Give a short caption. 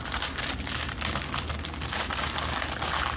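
Thin plastic crinkling in a continuous run of quick crackles as hands handle small plastic bags of diamond painting drills on a canvas covered with plastic film.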